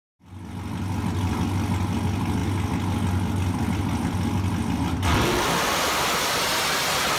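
Supercharged, cammed 2017 Chevrolet Silverado engine on a chassis dyno: it idles from about half a second in, then at about five seconds in goes abruptly to a full-throttle pull, louder, with its pitch rising steadily.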